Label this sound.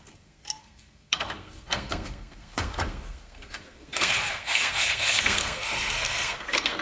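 impact wrench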